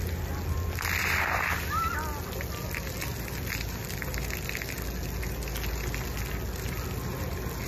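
Splash pad water jets spraying with a steady hiss, with a louder burst of spray lasting about half a second about a second in.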